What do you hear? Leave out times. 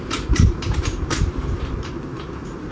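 Scattered light clicks and taps of an SABRE M20 foam-dart blaster's shell halves being worked apart by hand.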